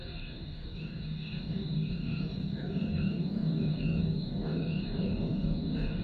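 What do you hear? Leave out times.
Crickets and other insects chirping.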